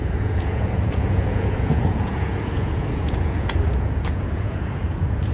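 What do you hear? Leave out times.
Steady city traffic rumble from the road alongside, with a few scattered sharp clicks.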